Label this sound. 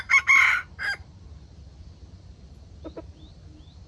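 rooster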